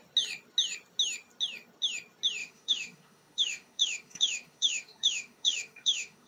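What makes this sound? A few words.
toy bird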